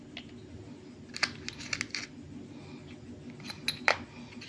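A plastic compartment parts box holding steel bolts being handled: light clicks and metallic clinks, a cluster about one and a half seconds in and another near four seconds, the sharpest just after four seconds, over a low steady hum.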